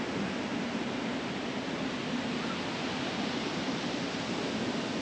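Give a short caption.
Steady rushing noise of sea wind and surf on a beach: an even rush with no breaks or swells.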